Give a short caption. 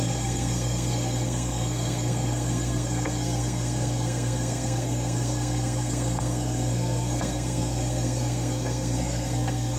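Whirlpool ice machine compressor running with a steady hum.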